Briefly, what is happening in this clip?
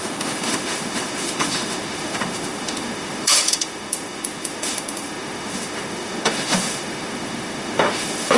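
Scattered small metallic clicks and clinks of a screwdriver and metal parts being handled inside a copier while its drum unit is taken out.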